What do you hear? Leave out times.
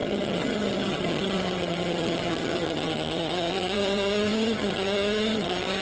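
125cc two-stroke shifter kart engine at racing speed, its revs climbing and dropping again and again as the gears are shifted.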